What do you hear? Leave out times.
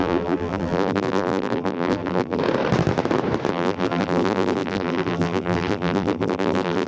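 Daytime fireworks barrage: shells bursting into smoke in a rapid, continuous stream of bangs and crackle, too many to count, with no let-up.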